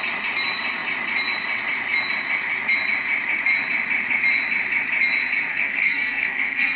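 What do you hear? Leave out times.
N scale model freight train running past: a steady high whine from the locomotive.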